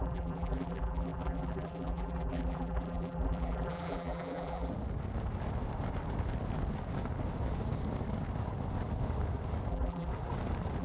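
Steady rush of wind over the microphone with the rumble of a moving passenger train's wheels on the rails, heard from an open carriage window. It swells about four and a half seconds in and cuts off suddenly near the end.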